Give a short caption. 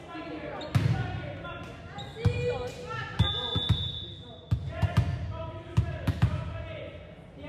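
Volleyball rally in a gym: repeated sharp hits of the ball being struck and hitting the hardwood floor, under continual shouting and chatter from players and spectators, echoing in a large hall.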